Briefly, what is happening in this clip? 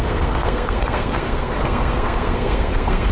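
Wind buffeting the microphone, with a few sharp knocks and scrapes scattered through it as a beehive is opened and its parts handled.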